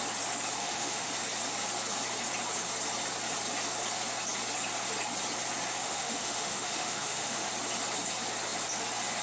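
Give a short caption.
Aquarium filter running: a steady rush of circulating water with a constant hum.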